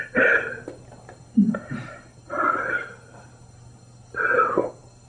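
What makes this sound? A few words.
human breath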